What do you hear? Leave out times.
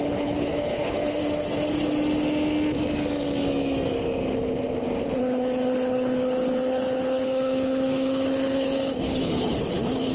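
Race car engine heard onboard, running hard at high revs, its pitch slowly climbing on the straights with a couple of sudden steps.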